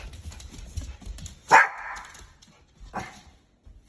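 Small Pomeranian barking twice, a loud bark just before the middle and a softer one about a second and a half later, with a patter of small clicks from its claws on a hard floor before the first bark.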